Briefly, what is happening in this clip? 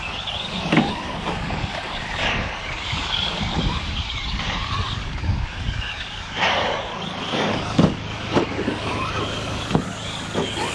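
Electric RC short-course trucks racing on a dirt off-road track: brushless motors whining up and down in pitch, tyres on dirt, and repeated sharp knocks from landings and impacts.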